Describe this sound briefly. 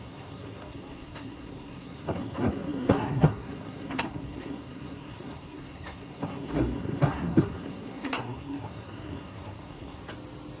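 1987 Polar 115 EMC-Monitor guillotine paper cutter running with a steady motor hum.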